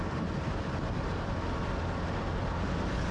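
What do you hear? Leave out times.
UAZ off-road vehicle's engine running under load while driving and towing a broken tracked ATV on a strap.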